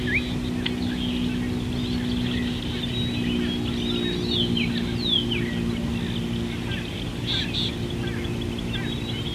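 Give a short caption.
Wild birds calling in a busy chorus of short chirps and quick whistled sweeps.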